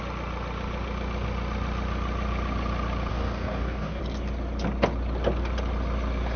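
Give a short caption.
Toyota AE111 Corolla Levin idling steadily at about 1000 rpm, with its electric radiator cooling fan running, a steady hum.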